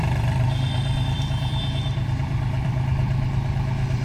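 John Deere tractor's diesel engine idling steadily.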